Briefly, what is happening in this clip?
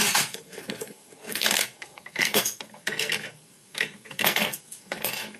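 Coins being fed quickly into a homemade Lego coin pusher, clinking and clattering as they drop onto the pile of other coins and plastic bricks.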